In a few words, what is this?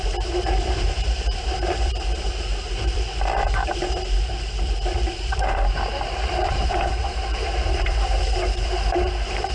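sailing catamaran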